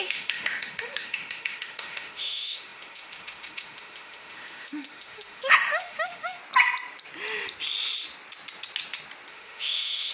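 Small white puppy giving short high yips and whines while it scrabbles on a sofa cushion, with a person shushing in short hisses.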